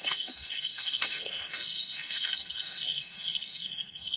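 Crickets chirping in a steady, evenly pulsing trill, with a few light clicks and scrapes of a wooden utensil against a wok as food is pushed out of it; one sharper knock about a second in.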